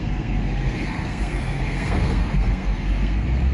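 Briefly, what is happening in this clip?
Car cabin noise while driving slowly on a paved road: a steady low rumble of the engine and tyres, heard from inside the car.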